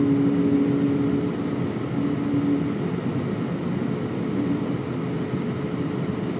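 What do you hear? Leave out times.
Airliner cabin noise on the landing approach.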